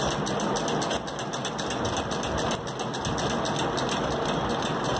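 Straight-stitch sewing machine stitching through two layers of fabric, its needle mechanism making a rapid, even clatter while the stitch-length regulator is moved to run a reverse (back-tack) stitch.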